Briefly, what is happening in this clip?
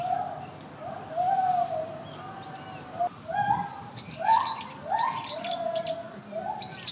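Animal calling.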